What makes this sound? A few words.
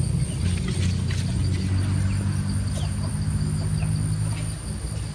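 animal call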